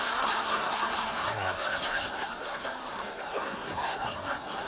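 Audience laughing, loudest at first and gradually dying down.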